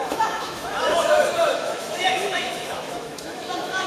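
Several voices talking and calling out at once in a large sports hall: chatter of onlookers and corners around a boxing ring.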